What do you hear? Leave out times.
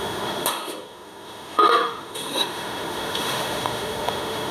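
Metal ladle scraping and clinking against an aluminium cooking pot as a thick milky mixture is stirred, with a few sharp knocks of metal on metal.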